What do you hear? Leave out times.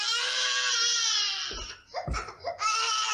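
A baby crying in long, high-pitched wails, four of them with short breaks between.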